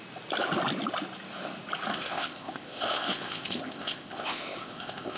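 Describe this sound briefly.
A dog moving through shallow pond water, making faint, irregular splashing and sloshing.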